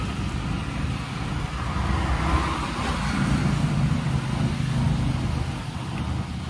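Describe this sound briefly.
Engine noise of passing road vehicles.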